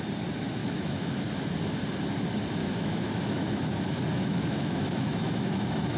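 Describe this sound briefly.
ЭП2Д electric train running in toward the station platform.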